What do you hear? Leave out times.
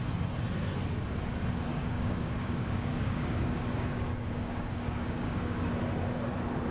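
Business jet's twin rear-mounted turbofans at takeoff power on the takeoff roll and climb-out, a steady rumble with a held hum.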